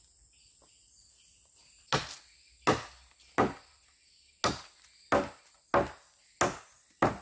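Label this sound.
chopping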